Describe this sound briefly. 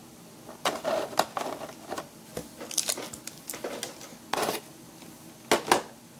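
Cardboard model box and its packaging being handled as a small die-cast model airliner is slid out: uneven scraping, rustling and crinkling with clicks.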